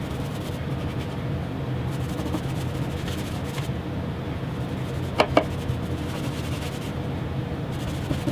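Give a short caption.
Paintbrush rubbing and scratching on plywood as water-based polyurethane is brushed onto the inside of a drawer box, over a steady low hum.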